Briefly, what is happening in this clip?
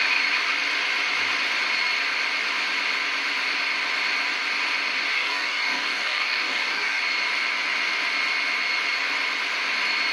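Food processor motor running steadily with a high whine, pureeing salmon, egg whites and heavy cream into a raw salmon mousse as the cream is added slowly.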